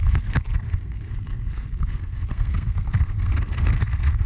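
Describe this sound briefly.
Wind buffeting the microphone in a continuous low rumble, mixed with the noise of tyres rolling over a packed gravel trail while riding along at a steady pace.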